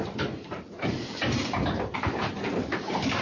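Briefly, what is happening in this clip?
Sheep bleating in a shed.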